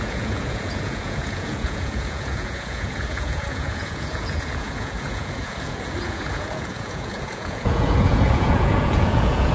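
Street ambience: a steady rushing of fountain jets with traffic behind it. About two-thirds of the way through it cuts to louder street noise with a low rumble, as a car drives past.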